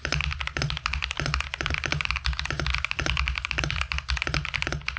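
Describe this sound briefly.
Continuous fast typing on a modded Redragon K631 65% mechanical keyboard fitted with Agile Moon linear switches, lubed and band-aid-modded stabilizers and Cherry-profile keycaps. The keystrokes run in a dense stream, broken by a few brief pauses.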